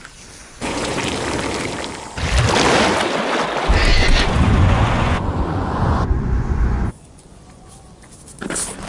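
A string of short outdoor sound cuts: rushing, splashing creek water over rocks, then a heavy low wind rumble on a microphone held out of a moving car's open window, which cuts off suddenly near the end.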